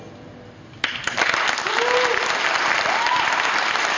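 The final note of the violin and piano dies away. About a second in, an audience breaks into loud, steady applause, with a couple of short voices calling out in cheers over the clapping.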